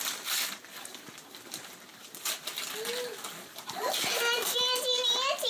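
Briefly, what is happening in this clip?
Gift wrap and tissue paper rustling and tearing as a present box is opened by hand: a string of faint, scattered crinkles and rips.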